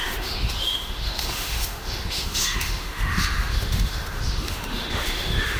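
Street ambience: birds calling at intervals over a steady low rumble.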